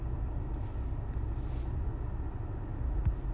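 Steady low rumble of background noise, with faint soft breathy sounds and one light click about two and a half seconds in.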